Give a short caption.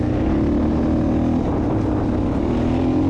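A motor vehicle's engine running close by, its pitch repeatedly rising and falling as the throttle opens and eases.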